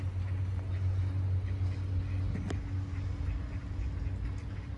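Ducks quacking over a steady low rumble of cars, with one sharp click near the middle.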